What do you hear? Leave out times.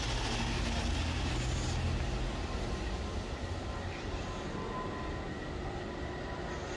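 Street traffic in a narrow city lane.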